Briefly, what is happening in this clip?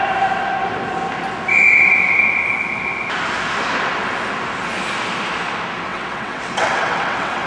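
Hockey referee's whistle.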